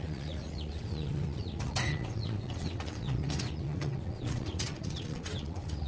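Birds chirping repeatedly over a steady low background, with several sharp metallic clicks and rattles from the latch and frame of a wire-mesh cage door.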